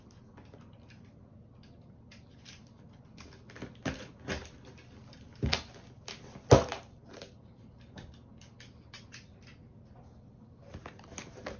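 A cardboard shipping box and its packing being handled: scattered light clicks and crinkles, with a few sharper knocks, the loudest a little past the middle.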